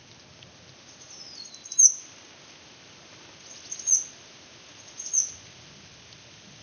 One little bird sings during a warm winter morning. Recorded near Aceña de la Borrega (Extremadura, Spain) using Audiotechnica BP4025 into Sound Devices Mixpre-3.